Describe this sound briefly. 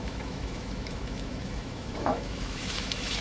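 Chopped ginger and garlic frying in hot oil with dried red chillies in a nonstick wok.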